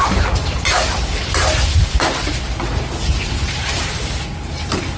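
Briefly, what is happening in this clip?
Metal spatula scraping and clanking against a wok as cubes of skin-on pork belly are turned, with a light sizzle as the pork fries in its rendering fat for pork cracklings.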